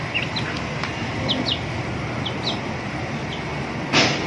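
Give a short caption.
Chickens feeding.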